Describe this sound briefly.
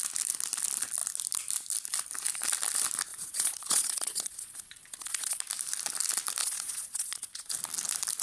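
Foil-lined plastic snack wrapper of a cream wafer packet being crinkled and torn open by hand.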